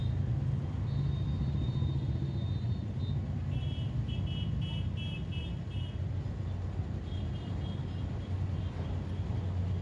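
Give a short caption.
Road traffic of motorbikes, auto-rickshaws and cars running steadily, with frequent short horn honks throughout.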